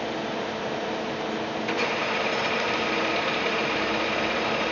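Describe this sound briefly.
Doosan Puma 240 MB mill-turn CNC lathe running with a steady hum and whine.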